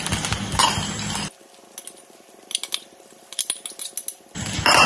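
A metal slotted spoon clinking and scraping against a bowl and an aluminium pressure pan while fried coconut bits and shallots are spooned onto the batter. The clinks come as scattered light clicks, and the loudest come near the end.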